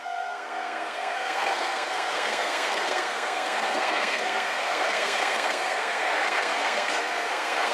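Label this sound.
train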